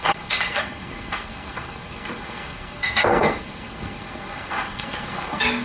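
A metal spoon clinking and tapping against a small glass bowl as sauce is spooned onto plates: scattered light clicks, a heavier knock about three seconds in, and a ringing clink near the end.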